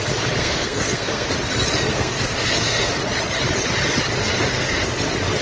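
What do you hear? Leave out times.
Aerosol can of Viper foaming coil cleaner spraying onto an evaporator coil: a steady hiss.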